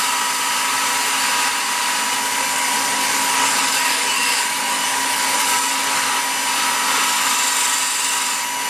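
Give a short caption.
Wood lathe running with a steady hum while a hand-held gouge cuts a spinning wooden spindle, a rough shaving hiss.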